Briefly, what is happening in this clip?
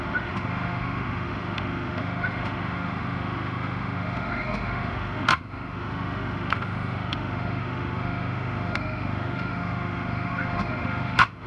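Yamaha EF2000iS inverter generator running steadily.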